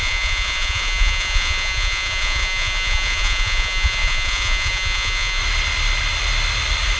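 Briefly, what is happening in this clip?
F-100 Super Sabre's Pratt & Whitney J57 turbojet running steadily.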